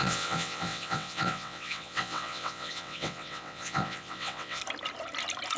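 A wooden spoon stirring milk into a hot butter-and-flour roux in a stainless steel saucepan, with a faint sizzle and irregular light knocks of the spoon against the pan.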